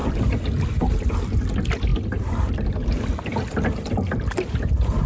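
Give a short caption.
Canoe paddle strokes dipping and pulling through lake water, with water trickling and lapping along the canoe's hull.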